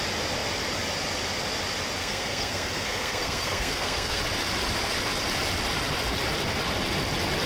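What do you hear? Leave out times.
Low surf breaking and washing in over a flat sandy beach.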